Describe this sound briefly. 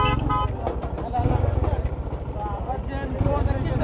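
Motorcycle engine running at low speed with a steady low throb while creeping through traffic.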